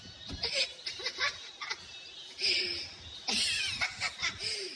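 People laughing in several short bursts, with a few spoken sounds mixed in.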